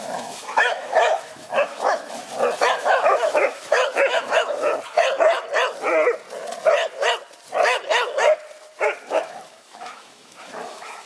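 Dogs barking and yipping in rough play over a stick. The short calls come thick and fast, then ease off about nine and a half seconds in.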